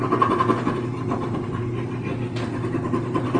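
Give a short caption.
Scratchy strokes of a sketching tool across a toned painting panel, coming in short scattered runs.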